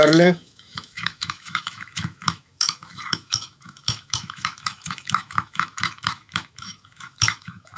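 A metal spoon beating a wet mixture of egg yolk, milk and chopped dry fruit in a bowl: quick repeated clicks and squelches of the spoon against the bowl, about three or four strokes a second.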